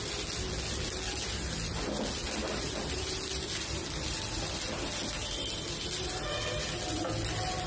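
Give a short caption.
Dosa batter sizzling steadily on a hot tawa as it crisps and browns, a soft even hiss.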